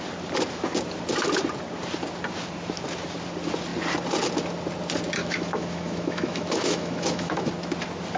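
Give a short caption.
Scattered light clicks and taps of small metal parts and hand tools being handled as a thermostat housing is fitted and bolted down, over a faint steady hum.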